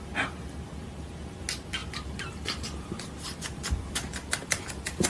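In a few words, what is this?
dog licking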